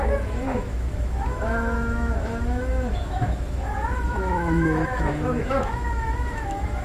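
A string of drawn-out, pitched vocal calls, each rising and falling over about half a second to a second, over a steady low hum.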